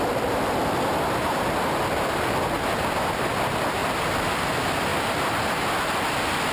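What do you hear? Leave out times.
Loud, steady wind rush buffeting the microphone of a camera mounted on the front hood of a Porsche 911SC race car at track speed.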